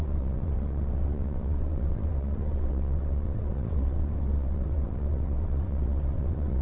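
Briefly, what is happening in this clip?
Steady drone of a semi truck's engine and tyre noise, heard from inside the cab while cruising along the highway.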